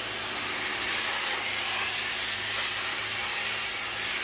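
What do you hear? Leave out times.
Pressure washer (jet wash) running steadily, its water jet spraying onto the engine and engine-bay metal to blast off grime. A loud, even hiss with a constant motor hum underneath.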